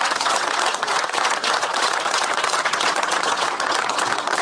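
A crowd applauding, many hands clapping steadily together.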